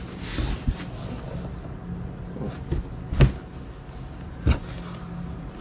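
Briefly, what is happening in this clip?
Jacket fabric being handled and unfolded: cloth rustling, broken by about five soft knocks.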